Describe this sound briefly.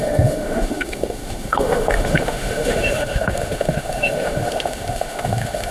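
Underwater sound picked up by a snorkeler's camera: a steady muffled water wash, broken by scattered knocks.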